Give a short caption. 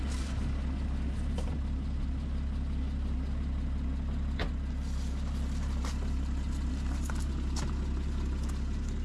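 Porsche 981 Spyder's 3.8-litre flat-six idling steadily, with rustling and a few sharp clicks as the fabric roof is folded down by hand.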